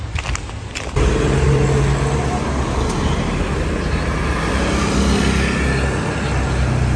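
A few faint clicks, then about a second and a half in a motor vehicle's engine comes in abruptly and runs on as a steady low hum.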